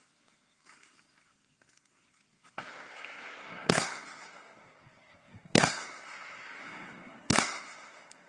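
Springfield 1911 pistol firing three single shots, about two seconds apart, each followed by a trailing echo.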